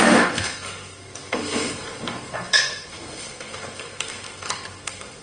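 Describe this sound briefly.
Scissors and a flat-head screwdriver being handled on a woven fiber rush (twisted paper) seat as the rush tail is cut and tucked under the weave: scattered clicks and rustles.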